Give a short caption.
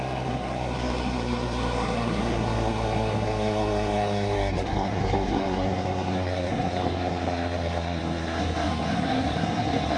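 BMW K1600 GTL motorcycle's inline-six engine running while the bike is ridden, its pitch drifting slowly up and down.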